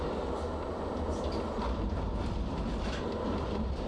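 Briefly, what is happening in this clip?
Tram running on street track, heard from inside at the front: a steady low rumble from the running gear, with sharp clicks and clatter from the wheels over rail joints and track switches.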